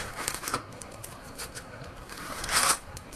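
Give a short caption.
Plastic wrapping torn and crinkled in irregular crackling bursts as a sealed trading-card hobby box is opened and its wrapped card packs are handled and pulled out. A faint steady hum runs underneath.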